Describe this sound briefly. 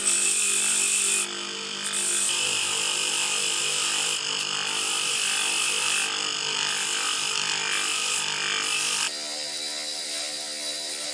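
Motor-driven wire brush wheel spinning with a steady hum while small rusty steel engine parts are held against it, the wires scrubbing off rust with a hiss.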